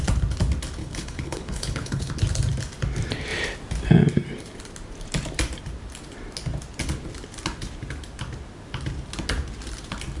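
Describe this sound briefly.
Typing on a computer keyboard: irregular runs of keystroke clicks.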